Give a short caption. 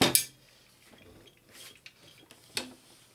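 Irregular metallic clicks, taps and knocks of a screwdriver and loose parts being handled against a Pioneer DJM-400 DJ mixer's metal case as its screws are taken out and the top plate is lifted.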